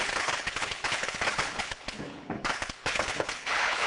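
A string of firecrackers going off: a rapid, irregular crackle of many sharp pops, with a brief dip a little over two seconds in before the popping picks up again.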